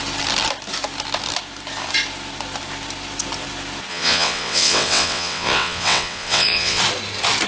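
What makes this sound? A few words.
kitchen utensils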